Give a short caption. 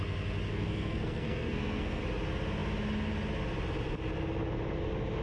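1970 Ford F250 Highboy's 427 V8 running.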